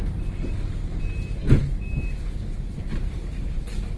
München-Flughafen, Germany - S-Bahn Munich
S Bahn Munchen, In the station platform, Into the compartment